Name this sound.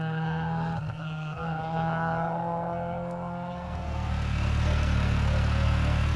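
rally car engine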